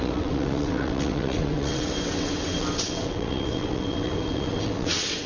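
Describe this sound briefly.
Cabin sound of a New Flyer XDE40 diesel-hybrid city bus under way: the steady hum of its Cummins L9 diesel and Allison hybrid drive with road noise.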